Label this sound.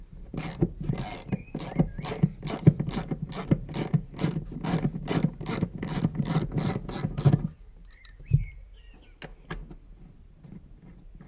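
ratchet wrench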